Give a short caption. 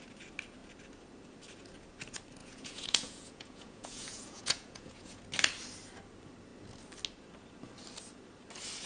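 Origami paper being handled, folded and creased by hand: soft swishes and rustles of the sheet with scattered sharp paper crackles as folds are pressed down.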